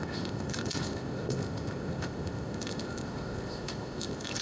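Boiled crayfish shells cracking and crunching as they are peeled by hand: scattered sharp little clicks, with a quick cluster of louder cracks near the end.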